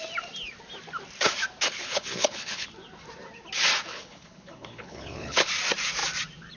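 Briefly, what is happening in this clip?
Chickens clucking, over irregular scrapes and thuds of a shovel working wet sand-cement mortar.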